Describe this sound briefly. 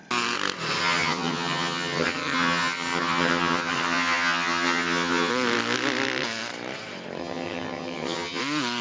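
Honda CR500 dirt bike's 491 cc single-cylinder two-stroke engine ridden hard, revving up and down as the throttle is worked through the gears.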